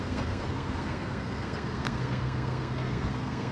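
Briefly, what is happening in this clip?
City street traffic: a steady low engine hum under the noise of passing cars.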